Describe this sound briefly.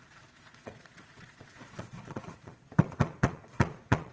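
A shrimp, saltfish and vegetable stir-fry sizzling in a nonstick frying pan.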